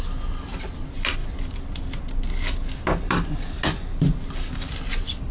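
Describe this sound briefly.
Gloved hands handling trading cards and clear plastic card holders: scattered sharp clicks, taps and rustles of card stock and plastic.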